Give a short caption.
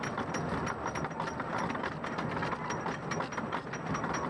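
Wooden roller coaster train being pulled up the chain lift hill: steady rapid clacking and rattling of the lift chain and anti-rollback.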